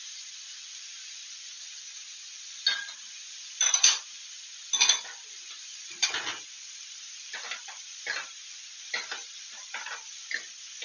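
Shredded vegetables and chicken sizzling in a frying pan with a steady hiss. From about two seconds in, a plastic spatula scrapes and stirs through them in a dozen or so short strokes.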